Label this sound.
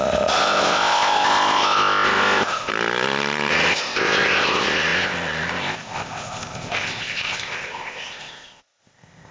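quad bike engine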